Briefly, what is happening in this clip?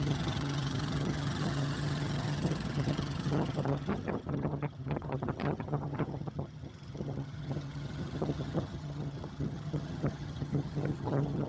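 Small motorcycle engine running while riding.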